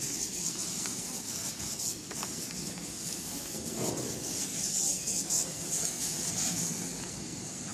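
A steady hiss with a low rumble beneath it and a few faint clicks, swelling a little about three and a half to six and a half seconds in.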